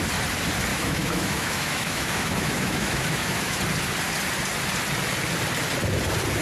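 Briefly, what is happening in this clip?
Heavy rain pouring steadily onto a roof and foliage. Deep rolls of thunder rumble in several times.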